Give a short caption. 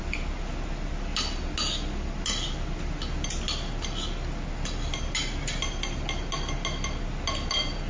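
Metal fork and spoon clinking and scraping against a ceramic plate.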